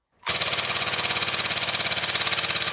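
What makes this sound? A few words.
airsoft gun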